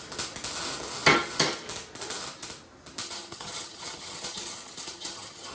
Simple welding with a few thumps of the hammer on the metal.